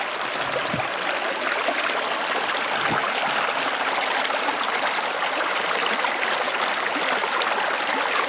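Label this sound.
creek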